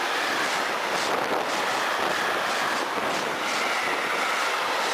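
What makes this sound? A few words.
freight train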